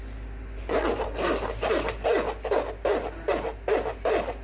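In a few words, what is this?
strainer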